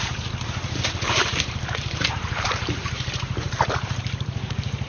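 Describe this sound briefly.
Water splashing in short bursts as a fishing net is hauled by hand through shallow, weed-choked water. A steady low rumble runs underneath.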